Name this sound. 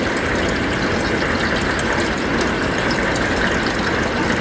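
running water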